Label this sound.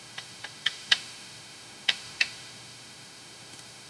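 computer mouse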